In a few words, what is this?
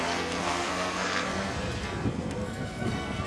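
model airplane engine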